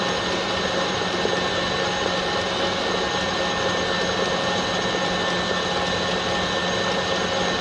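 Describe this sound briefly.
Electric tilt-head stand mixer whisking a runny cake batter at high speed, its motor giving a steady high whine with the whisk running in the bowl. The whine holds one pitch throughout.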